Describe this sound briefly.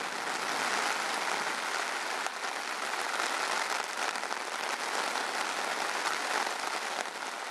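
Steady rain pattering on a tarp overhead, heard from underneath it, with rain falling on the forest around.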